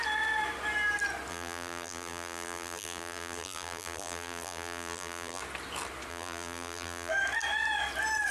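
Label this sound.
rooster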